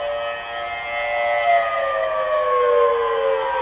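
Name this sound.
air raid siren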